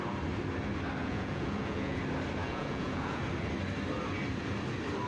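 Trenitalia Frecciabianca electric trainset running along the platform track close by: a loud, steady rumble of wheels on rail with a steady hum underneath.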